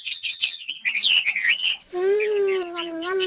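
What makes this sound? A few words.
chirping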